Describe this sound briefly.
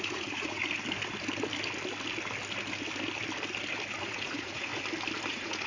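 Water trickling and splashing steadily in a koi carp pond.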